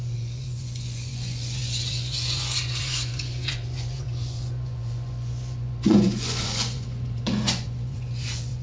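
Rubbing and scraping while silicone sealant is run along a shower's floor joint with a caulking gun, over a steady low hum. Two sharp knocks come about six and seven and a half seconds in.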